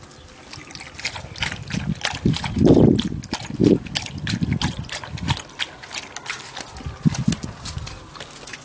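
A dog lapping water from a stainless steel bowl: a run of quick wet laps and clicks, with two louder thumps about two and a half and three and a half seconds in.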